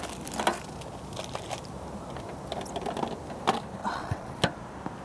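Food packaging being handled and opened: crinkling with scattered sharp clicks and knocks, the loudest few in the second half.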